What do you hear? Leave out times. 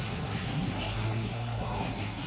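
A motorbike engine running steadily close by, its low hum under scattered voices of people along the street.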